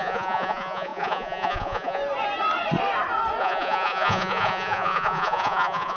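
Many distant voices on a lacrosse field, players and sidelines calling and chattering, with one sharp knock about two and a half seconds in.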